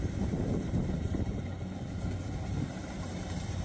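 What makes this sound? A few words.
combine harvester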